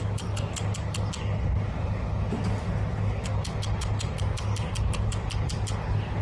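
A person calling cats with rapid squeaky lip-kissing clicks, about five or six a second. The clicks stop about a second in and start again about two seconds later. A steady low hum runs underneath.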